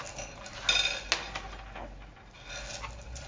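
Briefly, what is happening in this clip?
Small hard candies rattling inside cardboard boxes and clicking onto a tabletop as they are shaken out, in repeated bursts of clatter.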